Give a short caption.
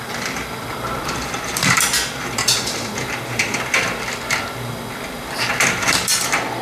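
Hand wire stripper (a combination stripper/crimping tool) clamping and pulling the insulation off the ends of thin ballast wires, one after another: irregular sharp clicks and snicks with the rustle of the wires being handled.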